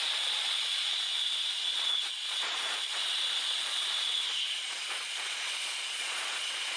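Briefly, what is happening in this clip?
Air rushing out of a car tire through the valve stem as the valve core is unscrewed with a valve core tool.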